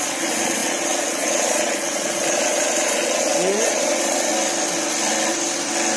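A high-pressure washer unit runs steadily: a 7.5 HP three-phase 1440 rpm electric motor drives a three-plunger ceramic pump under load, as its regulator is turned up and the pump builds pressure toward about 250 bar. A brief rising tone sounds about three and a half seconds in.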